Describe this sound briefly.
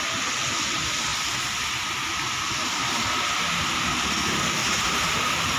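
Road traffic passing on a wet highway.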